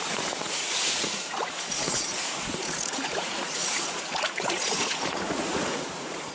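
Hooked chub splashing and thrashing at the surface as it is drawn in to the bank, a run of irregular wet slaps and splashes over running river water, the loudest a little before and around four and a half seconds in.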